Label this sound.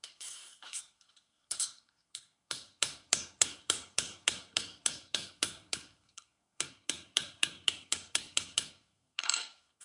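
hammer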